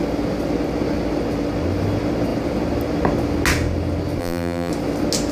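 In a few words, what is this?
spoon and bowl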